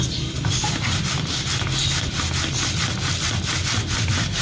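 Rolling pin rolling out a stuffed mooli paratha on a round wooden board: a quick, even run of rubbing strokes as the pin passes back and forth over the dough and wood.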